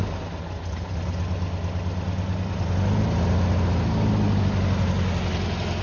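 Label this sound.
car engine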